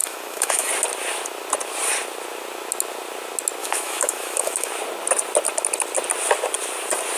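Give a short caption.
Computer keyboard typing: irregular keystrokes in short bursts with pauses between them.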